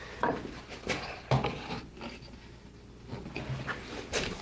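Light knocks and scrapes of an aluminium dowel centering jig being handled and positioned against an oak board: a few short clicks, a quiet stretch in the middle, then two more close together near the end.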